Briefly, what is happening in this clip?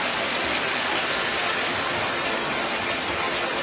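Steady rushing splash of swimmers racing freestyle, arms and kicking feet churning the water of the pool lanes.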